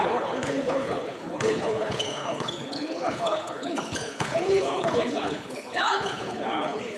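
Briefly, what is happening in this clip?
A basketball bouncing on a gym floor as it is dribbled, the bounces echoing in a large hall, with voices in the background.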